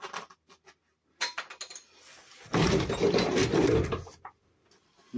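A few light clicks, then a gloved hand rubbing and brushing over the phone's microphone for about a second and a half. Near the end a steady hummed note starts up.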